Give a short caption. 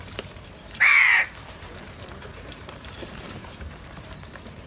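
House crows cawing.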